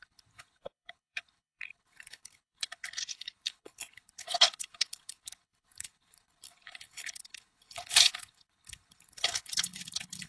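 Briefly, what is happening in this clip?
Hands squeezing and crumbling soft, water-soaked bars of soap.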